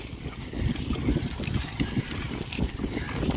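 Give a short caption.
Wind buffeting the microphone over the rumble of a Firefox Rapid 21 bicycle's tyres rolling fast on a rough dirt track.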